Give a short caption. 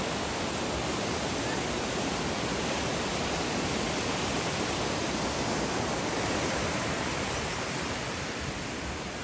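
Ocean surf washing in over a sandy beach and breaking around rocks.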